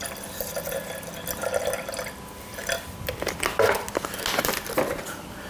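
Water trickling from a plastic bottle into a paint sprayer's metal container of paint, faint and steady for about three seconds, then a few light clicks and knocks of handling.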